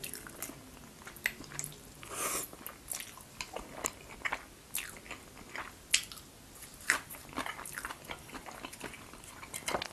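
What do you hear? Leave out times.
Close-miked eating of jajangmyeon (black bean noodles): chewing and wet mouth sounds, with many irregular sharp clicks and scrapes of wooden chopsticks against a ceramic plate.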